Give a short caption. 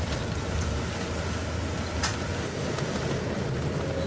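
Inside a moving bus: steady low rumble of the engine and tyres on the road, with a few sharp rattles and clicks from the cabin.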